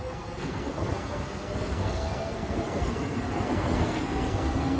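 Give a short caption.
Hanshin 8000 series electric train accelerating away from the platform: traction motor whine rising steadily in pitch over wheel rumble and clatter on the rails, growing louder as the cars pass, echoing in an underground station.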